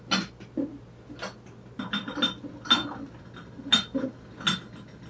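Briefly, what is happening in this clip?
A wooden cube-box cart being shifted and set down: irregular knocks of the wood, with glass and ceramic items on top clinking as it moves.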